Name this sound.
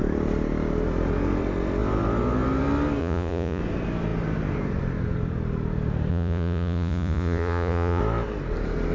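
motorcycle engine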